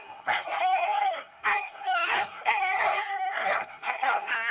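Siberian huskies in harness yelping and howling together in a continuous clamour of long, wavering, high cries and sharp barks: the excited noise of sled dogs eager to be let go at the start.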